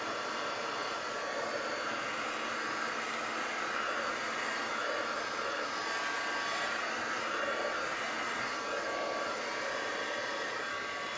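Electric heat gun running steadily: a continuous rush of blown air with a faint steady whine. It is heating polystyrene foam pieces to roughen and harden them into rock shapes.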